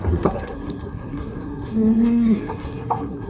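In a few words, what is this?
water tap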